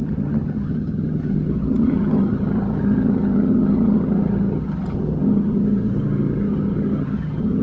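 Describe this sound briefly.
Can-Am Renegade XMR ATV's V-twin engine running under way on a gravel trail, its pitch rising and falling several times as the throttle is opened and eased off.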